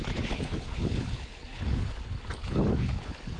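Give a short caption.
Riding a bicycle over rough trail: wind buffeting the microphone in uneven swells, with scattered knocks and rattles from the bike over bumps.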